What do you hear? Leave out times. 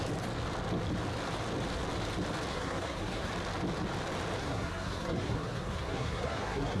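Heavy downpour: a steady, loud wash of rain, with a low steady hum underneath.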